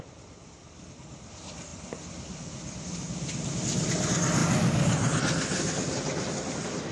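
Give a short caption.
Express passenger train hauled by an ALCO diesel locomotive approaching and passing at speed.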